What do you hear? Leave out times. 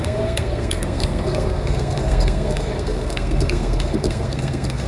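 A small cross-head screw being turned into a green bamboo tube with a screwdriver: a run of small clicks and creaks as it bites in and is driven down flush.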